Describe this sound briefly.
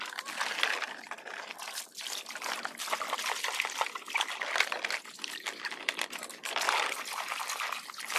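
Water trickling and splashing as hands wash a plastic toy dump truck in shallow water, with small knocks and rubbing of the plastic body.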